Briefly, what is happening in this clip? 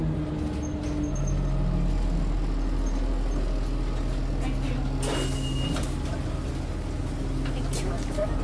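City transit bus running and slowing to a stop, its engine humming steadily.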